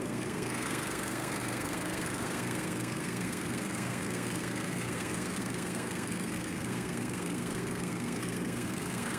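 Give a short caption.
Murray riding lawn tractor's engine and mower deck running steadily at speed while mowing up leaves into the rear bagger.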